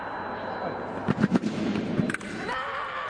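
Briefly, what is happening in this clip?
Sabre fencing exchange.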